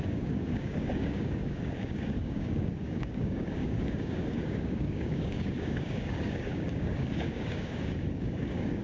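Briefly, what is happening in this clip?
Steady wind buffeting the microphone over water rushing and splashing past the hull of a sailing outrigger canoe under way.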